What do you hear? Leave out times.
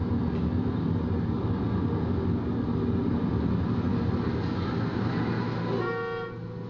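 City street traffic noise with car horns, heard from a film soundtrack played over room speakers.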